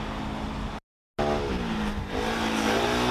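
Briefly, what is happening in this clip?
Sports motorcycle and car engines passing one after another, revving up and down through the gears, in a string of short clips with abrupt silent breaks between them.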